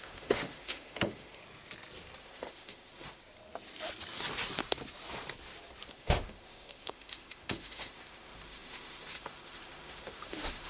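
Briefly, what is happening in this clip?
Handling noise inside a parked car: scattered clicks, knocks and rustles as a bag and greenery are passed in through the open window.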